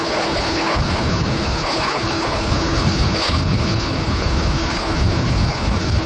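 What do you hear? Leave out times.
Boeing 737-800 airliner's CFM56 jet engines running steadily as it rolls out after landing, with a steady hum over a wide rushing noise. Strong gusts of wind rumble unevenly on the microphone.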